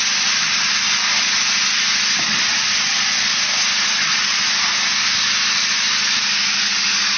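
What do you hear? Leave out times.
Glove turning machine for terry gloves at work.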